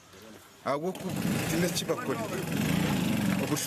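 A small engine running with a rapid, steady putter that sets in about a second in, heard under a man's voice.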